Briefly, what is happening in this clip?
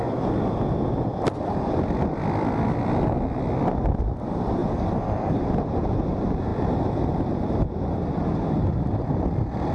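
Dirt bike engine running under way, its pitch rising and falling with the throttle, heard loud and steady throughout.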